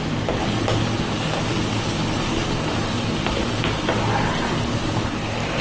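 Soy and oyster sauce sizzling steadily as it reduces and starts to thicken around fried fish and mushrooms in a frying pan, with a few light clicks of a wooden spatula stirring against the pan.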